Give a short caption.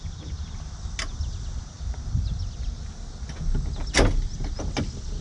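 Sharp metal clicks as a safety pin is worked into the hole of a tow-guard support tube.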